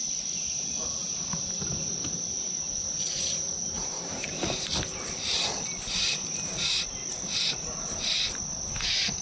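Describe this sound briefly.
Insects buzzing outdoors in a steady, high-pitched drone.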